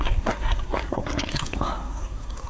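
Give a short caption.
Biting and chewing of pan-fried dumplings, a run of many quick, sharp crunchy clicks and wet mouth sounds.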